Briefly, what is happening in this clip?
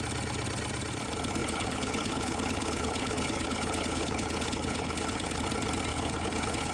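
A Carette toy hot air engine running steadily, with a rapid, even clatter from its piston and crank and the whir of string belts and pulleys driving the overhead line shaft.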